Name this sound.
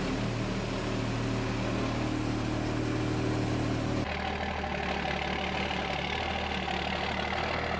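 diesel engine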